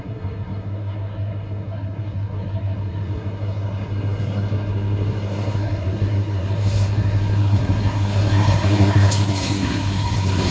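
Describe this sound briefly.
GE Dash 9-40CW diesel-electric freight locomotives working up a grade, their engine rumble growing steadily louder as they approach.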